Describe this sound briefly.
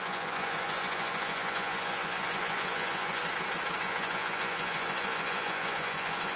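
Kubota 44 hp tractor's diesel engine idling steadily while the harrow is hitched.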